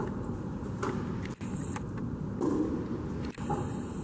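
City street ambience: a steady low hum of traffic noise, with a brief louder sound about two and a half seconds in.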